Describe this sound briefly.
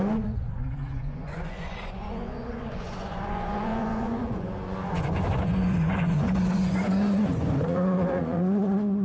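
Škoda Fabia Rally2 rally cars' turbocharged four-cylinder engines at full race pace, revving up and dropping back again and again through gear changes and corners, with several car passes following one after another.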